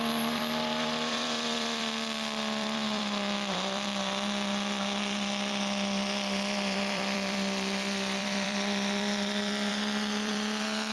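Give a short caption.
Cummins diesel in a Dodge Ram pickup pulling a weight-transfer sled.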